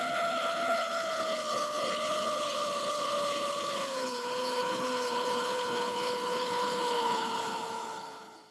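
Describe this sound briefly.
A high-speed rotary grinder with a small grinding stone grinds out the hole of a steel gate-latch keeper plate to fine-tune the latch's fit.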